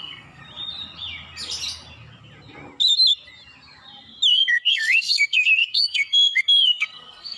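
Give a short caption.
Oriental magpie-robin singing.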